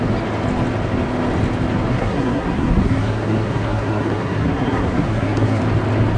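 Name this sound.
ship engine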